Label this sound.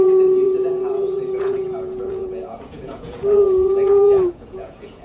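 voice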